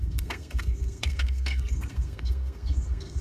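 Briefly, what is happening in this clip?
Small clicks and taps from hands handling a PVC-pipe slingshot frame while tying its rubber band, over a low, unsteady rumble.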